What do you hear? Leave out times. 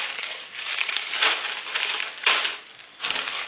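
Plastic zip bags full of small plastic bricks crinkling as they are handled and set down, in a series of rustling bursts, with the bricks inside shifting.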